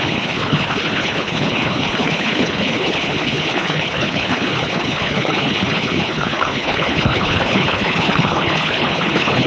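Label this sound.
stream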